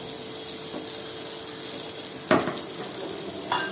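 Pancake batter sizzling softly in a hot nonstick frying pan as a steady hiss, with one brief knock about two and a half seconds in.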